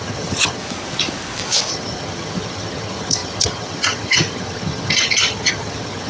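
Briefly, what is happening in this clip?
A cat chattering faintly: scattered short, sharp clicks.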